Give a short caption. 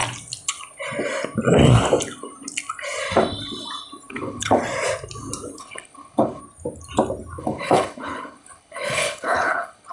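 Fingers mixing rice into a runny curry on a metal plate, a string of irregular wet squelches and small clicks, with chewing and lip smacks between.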